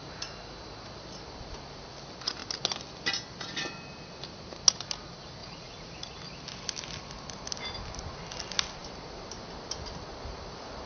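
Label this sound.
bicycle crank bolt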